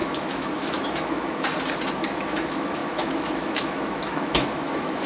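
Irregular sharp clicks and cracks of cooked blue crab and prawn shells being broken and peeled by hand, over a steady low hum.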